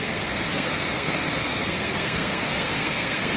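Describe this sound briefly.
Steady rushing of flowing water, an even noise with no breaks or changes.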